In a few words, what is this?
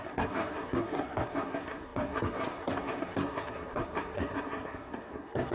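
fireworks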